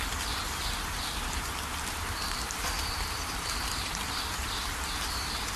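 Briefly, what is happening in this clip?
Forest ambience.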